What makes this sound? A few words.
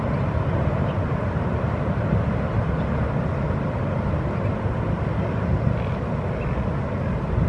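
ambient noise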